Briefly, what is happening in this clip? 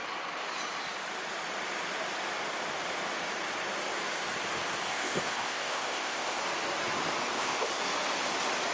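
Singapore MRT C151 train braking into an elevated station. The rolling wheel and track noise builds to its loudest as the train passes close.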